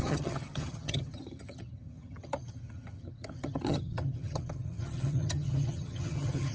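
A few clicks and scrapes of handling, then a Yamaha snowmobile engine starts about four seconds in and settles into a steady idle.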